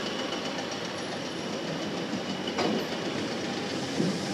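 Sydney Trains S set double-deck electric train pulling out of the platform, its wheels rolling steadily past with a faint high whine. One short knock comes a little before halfway.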